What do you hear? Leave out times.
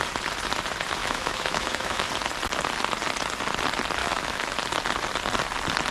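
Heavy rain falling steadily and pattering on the surfaces around, with several abrupt changes in loudness and brightness.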